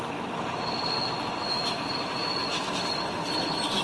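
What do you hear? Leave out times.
City bus at a stop, its engine running steadily, with high-pitched brake squeals and a few short hisses.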